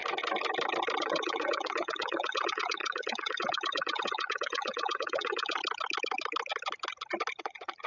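Domestic sewing machine stitching a seam: a rapid, even clatter of the needle and mechanism that stops near the end. It is a test seam after the bobbin-case tension screw was tightened to cure loose loops, and the stitch comes out properly.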